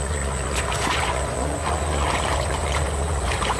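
Shallow muddy water splashing and sloshing in a few soft bursts as a person wades and gropes through it by hand. A steady high, thin tone runs underneath.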